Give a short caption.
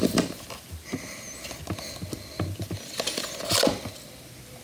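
Hands handling a cardboard phone box and its insert tray: scattered rustles, scrapes and light knocks of cardboard, in about five short bursts.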